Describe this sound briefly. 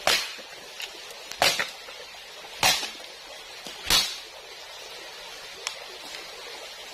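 Dry bamboo being snapped by hand: about a dozen sharp cracks at uneven intervals, a few of them in quick pairs.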